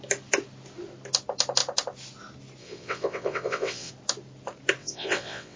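Typing on a computer keyboard: a quick run of keystrokes about a second in and another around three seconds in, with a few single clicks between, over a faint steady low hum.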